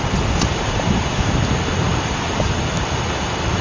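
Steady outdoor background noise with a low wind rumble on the microphone.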